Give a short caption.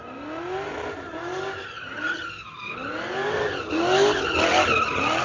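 A car doing donuts.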